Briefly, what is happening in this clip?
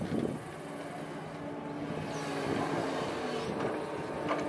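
Doosan DX225LCA crawler excavator's diesel engine running steadily under hydraulic load, its note shifting as it digs sand, swings and dumps a load into a truck. Sharp clanks and knocks from the bucket and linkage come several times.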